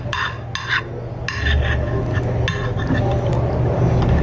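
Spoons clinking and scraping against plates, with a few sharp clinks in the first two seconds.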